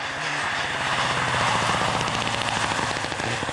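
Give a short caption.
A Mitsubishi Lancer Evolution rally car driven flat out.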